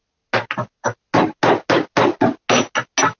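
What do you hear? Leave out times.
Pestle pounding galangal and shrimp paste in a mortar to mash them into a paste.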